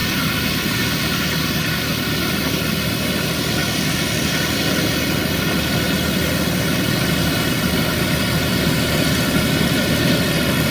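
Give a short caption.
Valtra tractor running steadily under load while pulling a Krone Comprima V 150 XC round baler that is picking up and baling grass, growing gradually louder.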